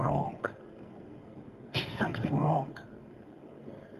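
A man's voice saying two short phrases quietly, almost whispered, about two seconds apart, with faint hiss between them.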